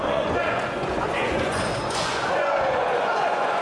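Shouting voices in a boxing hall, with dull thuds from the ring as the fighters exchange blows. A surge of crowd noise comes in about halfway through, as a knockdown follows.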